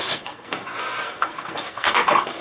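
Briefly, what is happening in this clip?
Handling noises from toys and packaging being moved about.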